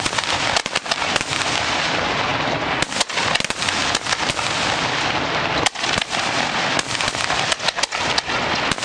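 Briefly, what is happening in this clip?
Aerial fireworks going off in a dense, continuous barrage: shells launching and bursting in rapid, overlapping bangs.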